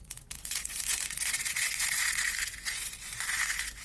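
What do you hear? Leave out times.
Dry instant ramen noodles and crunchy curly snacks being crushed by hand in a bowl.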